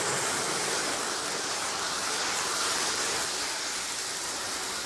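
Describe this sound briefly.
N-gauge model Kintetsu train running on its track: a steady, even rattling noise of wheels on rails and motor that swells and eases a little as the train goes round.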